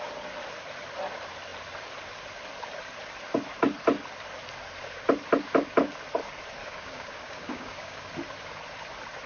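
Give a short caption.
Hammer striking the wooden deck planks of a footbridge, nailing them down.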